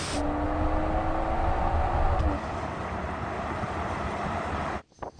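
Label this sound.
car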